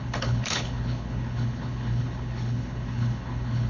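A few sharp clicks and taps of makeup items being handled and set down on a vanity top in the first second, then a steady low hum.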